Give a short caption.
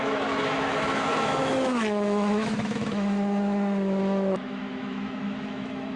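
Turbocharged four-cylinder R5 rally cars driven flat out, engines held at high revs.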